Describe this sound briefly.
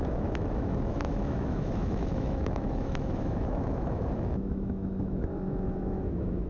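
Sport motorcycle's engine running at a steady cruising speed, its pitch drifting slowly up and down, under heavy wind rumble on the rider's camera microphone.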